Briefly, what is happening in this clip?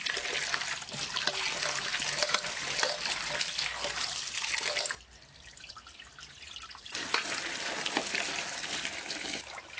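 A stream of water pouring into a steel bowl while a hand swishes and rinses chopped vegetables and leafy greens. The water runs in several spells with short quieter gaps between them.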